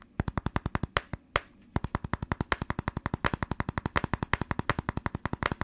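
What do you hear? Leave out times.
Fingers tapping in rhythmic ASMR fashion, sharp taps in quick groups with short pauses between them.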